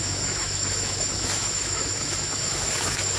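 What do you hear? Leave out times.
Insects calling outdoors in a steady, high-pitched drone of two unbroken tones.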